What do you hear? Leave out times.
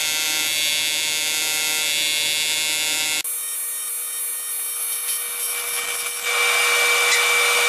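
AC TIG welding arc on aluminium from a PrimeWeld TIG 325X: a steady buzz with many overtones.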